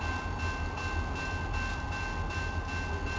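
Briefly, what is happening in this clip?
Paducah & Louisville freight train running steadily.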